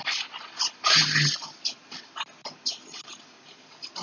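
A man laughs briefly about a second in and says a couple of words, amid a scatter of short, high squeaks and clicks.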